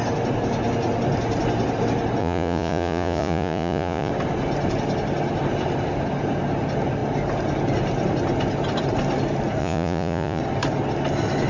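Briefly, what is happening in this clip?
Steady engine drone and road noise heard inside the cab of a vehicle driving along a highway.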